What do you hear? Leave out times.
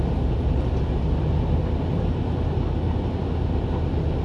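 Jeep engine running steadily on an off-road trail, a continuous deep rumble that holds the same pace throughout.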